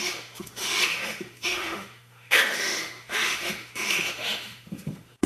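Small fluffy white puppy giving a series of rough, growly yaps, about one a second, over a steady low hum. The sound cuts off abruptly near the end.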